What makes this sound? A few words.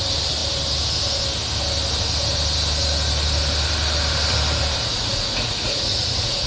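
diesel railcar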